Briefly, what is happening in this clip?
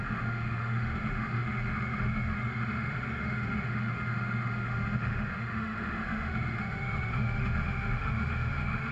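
An off-road vehicle's engine running steadily while riding along a dirt trail, with a high whine that drifts slightly up and down in pitch.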